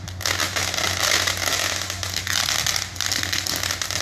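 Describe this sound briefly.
A long hanging string of firecrackers going off in a rapid, continuous crackle of bangs.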